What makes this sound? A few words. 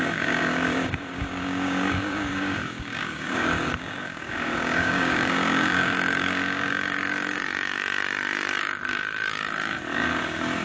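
motorcycle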